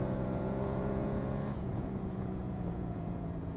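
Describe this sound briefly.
Aprilia Tuono 660's parallel-twin engine heard from on board while riding, its note rising and falling as the bike accelerates and eases off, over a steady rush of wind noise.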